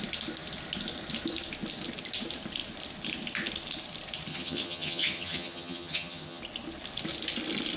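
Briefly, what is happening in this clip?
Kitchen mixer tap running.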